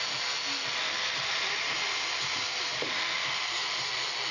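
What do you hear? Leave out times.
Handheld angle grinder with a sanding disc running steadily against plywood, a continuous abrasive hiss with a faint steady whine from the motor.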